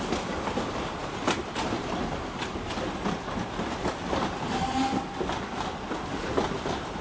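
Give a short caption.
Steam train carriage rolling along, its wheels knocking over the rail joints in a dense run of irregular clicks.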